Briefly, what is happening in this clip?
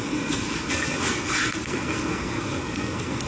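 Otis hydraulic elevator's sliding doors closing at a landing, over a steady low hum.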